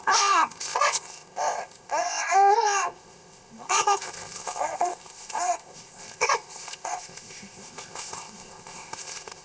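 Young baby cooing and babbling in a string of short high-pitched vocal sounds, with one longer wavering coo a couple of seconds in; the sounds grow sparse and stop in the last couple of seconds.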